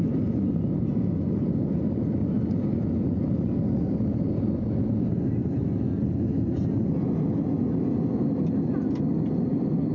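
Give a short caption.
Steady, loud low rumble of a jet airliner's engines and rushing air, heard from inside the cabin as the plane climbs after takeoff.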